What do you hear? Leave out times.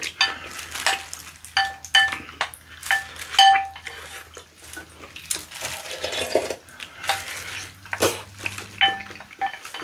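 A spoon or chopsticks clinking against a glass bowl, many short clinks with a ringing note, mixed with eating noises.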